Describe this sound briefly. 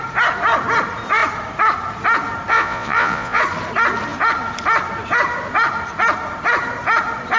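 German shepherd barking repeatedly while guarding a bag in an obedience trial.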